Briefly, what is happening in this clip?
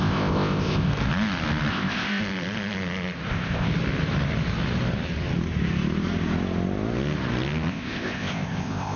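Motocross dirt bike engines revving on a dirt track, the pitch climbing and dropping again and again as the riders open and close the throttle and shift through the gears, with more than one bike running at once.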